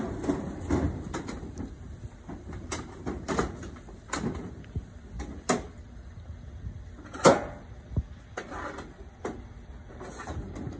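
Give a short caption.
Accordion hurricane shutter being worked along its track.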